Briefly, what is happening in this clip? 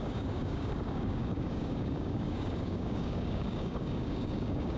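Racing go-kart engine running hard under load, its note rising and falling a little, mixed with heavy wind noise on an onboard microphone.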